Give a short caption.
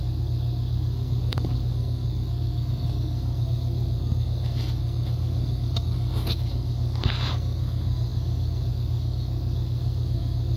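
A steady low hum.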